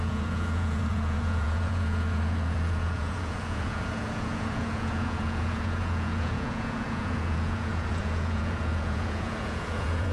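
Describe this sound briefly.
Diesel engine of a Caterpillar 320 hydraulic excavator running steadily under working load as it digs and swings, a continuous low drone with a faint thin whine above it.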